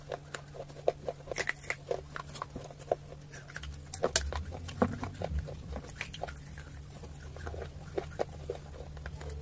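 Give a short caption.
Baked terracotta clay pot being bitten and chewed: pieces of the unglazed clay rim crunch and crack in the mouth in quick, irregular crunches. A steady low hum runs underneath.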